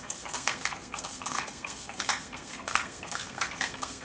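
A finger-pump spray bottle of setting spray misting onto a face, pumped in quick succession: a run of short hisses, about three a second.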